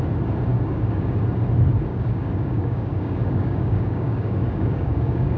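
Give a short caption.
Steady car road noise at motorway speed heard from inside the cabin: a low drone of tyres and engine.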